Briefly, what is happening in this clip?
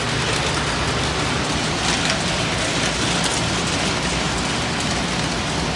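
O gauge model trains running on three-rail track: a steady rolling hiss and rumble of wheels and motors over a faint low hum.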